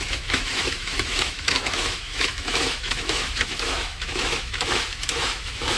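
Dry leaves crunching and rustling in quick, irregular strokes as they are gathered out of a crammed spot by hand or rake.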